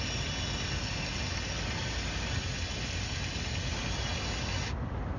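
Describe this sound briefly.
Heavy goods vehicle cab at motorway speed: a steady low engine and road rumble.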